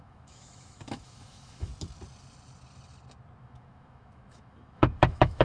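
Low steady hum of a quiet car interior with a few faint clicks, then near the end a fast run of about seven sharp, loud knocks on the car from outside, knuckles rapping on the driver's door or window.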